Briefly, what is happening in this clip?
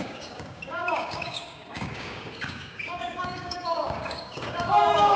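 Live game sound of amateur indoor basketball in a sports hall: the ball bouncing and thudding on the court, players' and bench voices calling and shouting, echoing in the hall.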